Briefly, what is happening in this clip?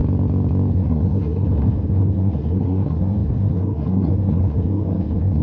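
Mazda RX-7 FC3S's bridgeported 13B twin-rotor turbo rotary engine idling at the tailpipe with the choppy 'brap' idle of a bridgeport.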